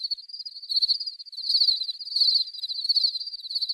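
A high, rapidly pulsing insect trill, cricket-like, one steady pitch that swells and fades about every three-quarters of a second.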